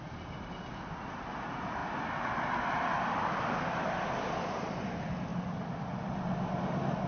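Road traffic: vehicles driving past, their tyre and engine noise swelling to a peak about halfway through, followed by a lower engine hum as another vehicle goes by.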